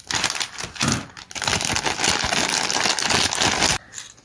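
Thin plastic toy bag being cut open with scissors and crinkling as it is handled for about four seconds, then a single light click near the end.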